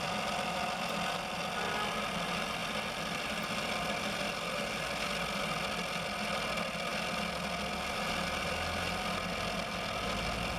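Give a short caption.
Meccano model of a horizontal steam engine running steadily: the small electric motor that drives it and its metal crank and piston-rod linkage make an even mechanical whir.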